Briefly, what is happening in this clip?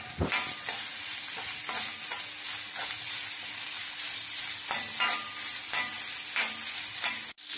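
Diced sausage sizzling in hot coconut oil with onion, green chillies and curry leaves in a kadai, stirred with a metal spatula that scrapes and knocks against the pan.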